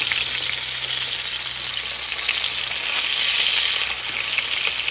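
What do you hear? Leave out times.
Flour-dredged chicken cutlets pan-frying in hot fat in a skillet, a steady sizzle full of small pops.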